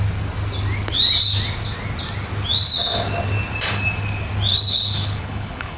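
A bird chirping: a short, rising, high-pitched call repeated about every one and a half seconds, over a faint low steady hum. A single sharp click comes a little before four seconds in.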